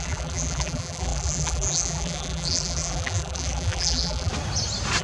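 Outdoor forest ambience: scattered short, high bird chirps over a steady low rumble.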